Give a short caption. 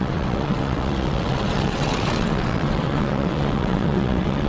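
Road and engine noise of a moving car, heard from inside the cabin while driving through a road tunnel: a loud, steady low rumble.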